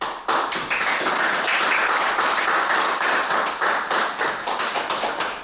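A small group of people clapping, starting suddenly just after the start and slowly dying away near the end.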